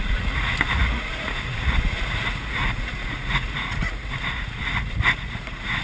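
Rafting paddles striking and splashing the choppy river water around an inflatable raft, in irregular strokes about once a second, over the steady rush of moving water and wind on the microphone.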